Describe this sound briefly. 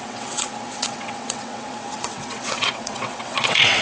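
Mostly quiet, with a faint steady hum and scattered small clicks and taps.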